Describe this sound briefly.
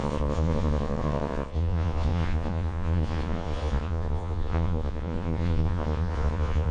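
Wind buffeting the microphone on a small open fishing boat at sea, a dense steady rumble, with water splashing about the hull.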